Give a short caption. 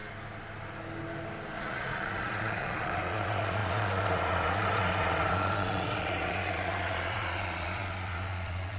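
A motor vehicle drives slowly past.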